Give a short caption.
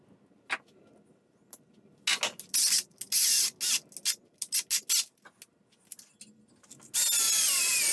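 Stainless steel lock wire being bent and twisted into a loop around a pin held in a bench vise: a string of sharp metallic clicks and short scrapes.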